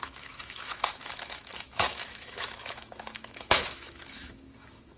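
Clear plastic sleeve crinkling as it is opened and a stiff card print is slid out, with a few sharp crackles, the loudest about two seconds in and just before four seconds. The rustling dies down near the end.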